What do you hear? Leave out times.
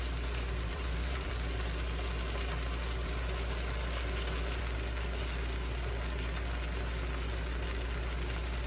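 Steady low machine hum from a running kitchen appliance beside a frying pan on the hob, with a couple of faint clicks.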